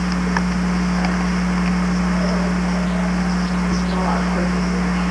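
A steady low electrical hum on an old home-video recording, with faint, indistinct voices of people murmuring behind it.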